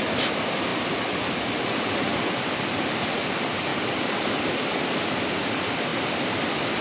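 Fast-flowing river water rushing steadily, with one brief click a little under half a second in.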